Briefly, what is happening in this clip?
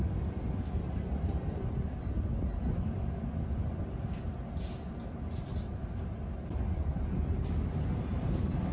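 Ride noise inside a MAN NG363F articulated diesel bus on the move.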